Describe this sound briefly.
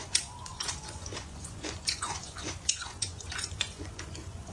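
Wooden chopsticks clicking and scraping on a ceramic plate, many short taps throughout, with chewing and mouth sounds of someone eating.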